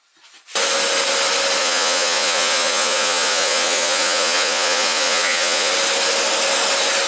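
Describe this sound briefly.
Hollow-chisel mortiser cutting a mortise in wood, with a workshop vacuum running at the chisel to suck up the chips.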